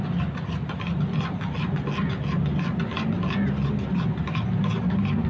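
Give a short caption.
Metal spoon stirring a wet glue mixture in a small ceramic bowl, clicking and scraping against the bowl.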